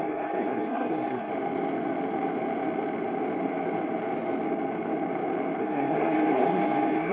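Gas regulator of a live-steam model boat's burner making a strange, steady droning noise, with its doubled nitrile diaphragm oscillating at its regulation pressure of about 2 bar. The owner cannot explain the oscillation. The noise grows a little louder about six seconds in.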